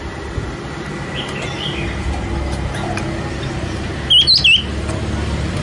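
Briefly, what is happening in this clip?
Yellow-cheeked tit calling in short bursts of quick, high, bending notes.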